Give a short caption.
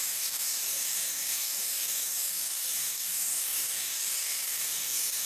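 12 kW fiber laser cutting 30 mm stainless steel with compressed air as the assist gas: a steady loud hiss of the air jet blasting through the cut.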